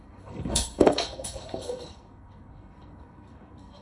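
A short flurry of knocks and clatter about half a second in, dying away a second later.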